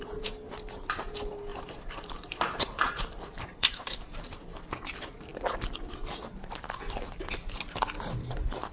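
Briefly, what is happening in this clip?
Close-miked biting and chewing of a fried round cake with a crisp golden crust.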